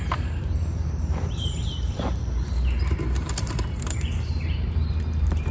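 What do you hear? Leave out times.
Outdoor ambience: small songbirds chirping in short, repeated calls over a steady low rumble, with a couple of sharp clicks.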